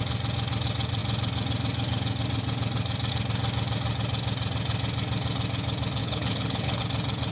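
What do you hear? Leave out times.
Mustang-bodied drag race car's engine idling loudly and steadily at the starting line.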